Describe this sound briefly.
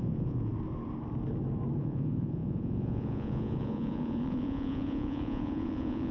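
Pure stock V8 dirt-track race car's engine heard on board at racing speed, its pitch swinging up and down as the throttle comes on and off around the track.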